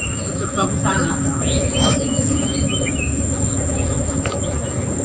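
Steady high-pitched drone of insects, with a few short faint chirps in the background.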